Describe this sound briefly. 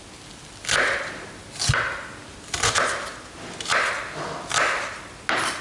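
Kitchen knife chopping red onion on a wooden cutting board.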